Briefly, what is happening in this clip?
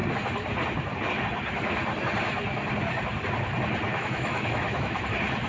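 Indian Railways passenger train running along the track, heard from beside an open door or window of one of its coaches: a steady, loud din of wheels on the rails and the rattle of the carriages.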